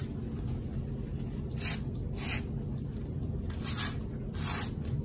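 NBA sticker pack wrapper being torn and peeled open by hand: about five short crinkling rips spread over the few seconds.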